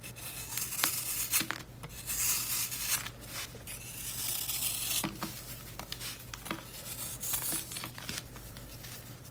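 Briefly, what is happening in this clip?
Snap-off utility knife blade scraping and shaving a dried, chalky block of baking soda, chalk and calcium carbonate.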